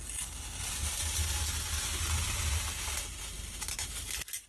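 A thin flat blade slicing through a dome of kinetic sand across the rim of a glass, making a steady grainy hiss. There is a sharp click just after it starts and several more clicks near the end.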